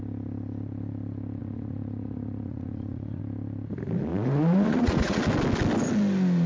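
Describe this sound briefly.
Mitsubishi Lancer Evolution IX's turbocharged four-cylinder idling steadily at the exhaust.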